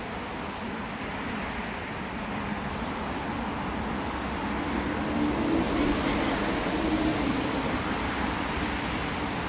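Steady road traffic on motorway slip roads overhead, swelling a little louder around the middle with a low hum from passing vehicles.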